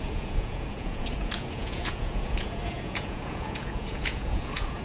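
Someone chewing food close to the microphone: a run of short, sharp crunches and mouth clicks, about two a second, starting about a second in, over a low steady rumble.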